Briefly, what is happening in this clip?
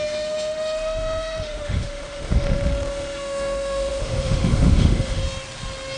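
FunJet radio-control jet's electric motor and pusher propeller whining at full speed as it flies passes.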